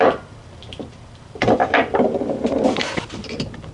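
Two sharp clicks, then about a second and a half in a run of clicking and rattling as the metal and urethane parts of an electric skateboard's front truck are handled and taken apart, ahead of swapping its bushings.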